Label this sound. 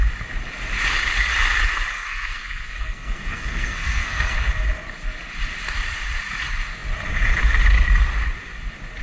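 skis on snow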